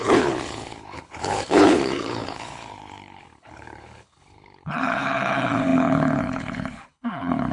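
Tiger roaring: two loud roars about a second and a half apart, each fading away, then a longer, steadier call from about four and a half seconds in that cuts off suddenly.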